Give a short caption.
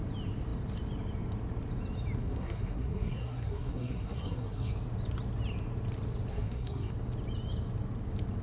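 Birds chirping.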